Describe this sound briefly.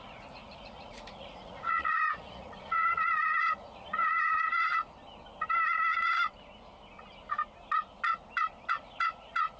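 Merriam's wild turkey toms gobbling again and again, each gobble a fast rattling burst.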